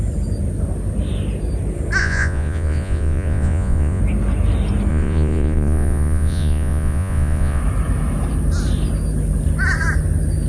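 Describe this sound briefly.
A bird giving short calls a few times.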